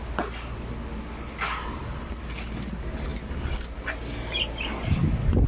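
Handling noise from nest boxes and cage wire being opened and moved by hand: a sharp click about half a second in, a smaller knock near two seconds, and rubbing and bumps near the end.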